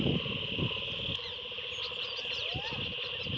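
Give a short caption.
A steady chorus of frogs and insects calling around rain-filled ponds: a continuous high trill over a lower, rapidly pulsing buzz. Intermittent low rumbles come and go on the microphone.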